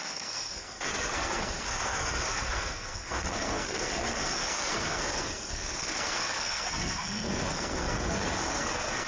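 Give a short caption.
Wind buffeting the microphone of a camera carried downhill on skis.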